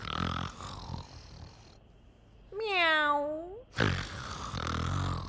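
A cat meowing once, about two and a half seconds in, with a single call that dips and then rises in pitch. Two rushes of hissing noise, one near the start and one right after the meow, come on either side of it.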